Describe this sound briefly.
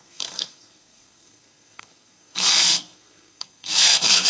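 Flat hand file rasping back and forth across the cracked edge of a cast alloy cylinder-head plate clamped in a vise, dressing the damaged corner.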